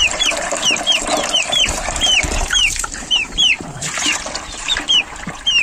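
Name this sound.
chick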